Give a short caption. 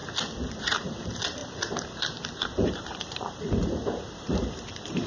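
Black tabby cat chewing a whole raw small rat, with irregular crunching bites and sharp clicks of its teeth.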